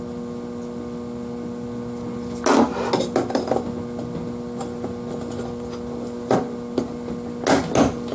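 Sharp clicks and glassy clinks of vacuum tubes being gripped and worked at their sockets in a radio chassis: a few separate knocks, the loudest about two and a half seconds in and two close together near the end. A steady low mains hum runs underneath.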